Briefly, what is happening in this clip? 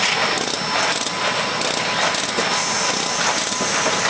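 High-speed top-load cartoner and its conveyors running at production speed: a steady mechanical clatter of many rapid clicks over a constant hiss, with a faint high whine.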